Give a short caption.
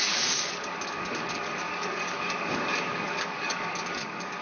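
Metal lathe running under a heavy facing cut, about 3.5 mm (140 thou) deep, on a large metal disc: a steady whine from the machine with a dense irregular crackle of chips breaking off the tool.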